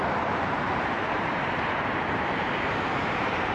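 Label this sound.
jet airliner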